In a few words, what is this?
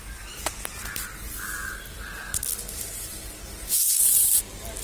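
crow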